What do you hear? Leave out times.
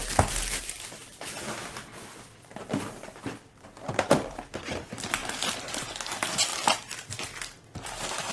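Hands opening a Topps Pristine Baseball trading-card box: the cardboard box and its flaps scraping and flexing, and foil card packs rustling and crinkling in irregular bursts, with some tearing of packaging.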